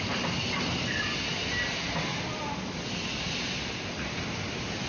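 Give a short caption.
Steel fabrication shop noise: a steady machine drone under a hiss that starts and stops several times.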